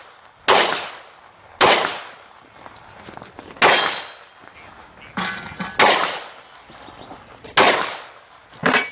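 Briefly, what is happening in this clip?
Handgun fired in a timed string.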